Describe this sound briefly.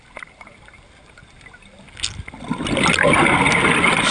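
Underwater bubble noise from a scuba diver's exhalations.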